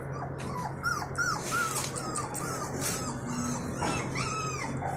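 Pakistani bully puppy whimpering: a rapid run of short, high, arched whines, about three a second, faint throughout.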